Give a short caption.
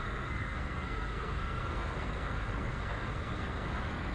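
Motorcycle engine running steadily while riding, its pitch rising and falling a little with the throttle, over constant road and wind noise.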